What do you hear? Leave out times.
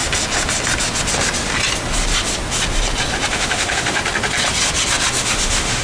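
A cloth being scrubbed quickly back and forth over the hard plastic case of a Casio fx-7400G Plus calculator, a scratchy rubbing.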